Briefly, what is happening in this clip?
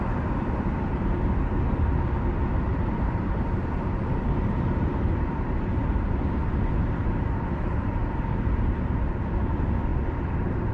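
Steady road and engine noise inside a car cruising at highway speed: an even low rumble of tyres and engine with a faint steady tone above it.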